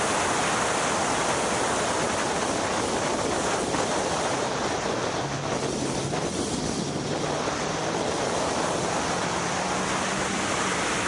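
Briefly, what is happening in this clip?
Heavy wind rush over the microphone of a track car at speed. The engine note is faint beneath it, its pitch rising and falling as the car accelerates and slows.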